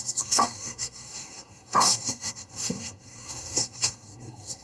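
Fingers rubbing oil over a perforated stainless-steel steamer plate, with a few sharp knocks of the steel dish against the pot. The loudest knock comes about two seconds in.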